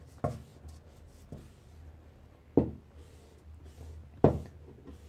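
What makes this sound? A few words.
printer roller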